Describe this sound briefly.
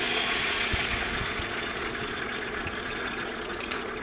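An egg sizzling as it hits hot clarified butter in a cast-iron pan. A frying hiss with fine crackles starts suddenly and eases slightly as the egg sets.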